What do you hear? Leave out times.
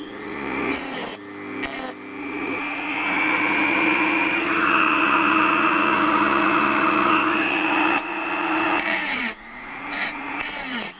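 Dremel rotary tool with a cut-off disc cutting into a laser pointer's casing. The motor's whine sags and recovers over and over as the disc bites.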